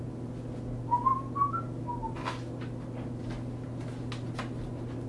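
A person whistling a short run of notes about half a second in, stepping up in pitch and then back down, over a steady low electrical hum. A sharp click follows, then a few fainter ticks.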